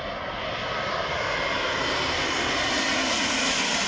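Twin-engine widebody jet airliner on final approach with landing gear down, its engine noise growing steadily louder as it passes low overhead.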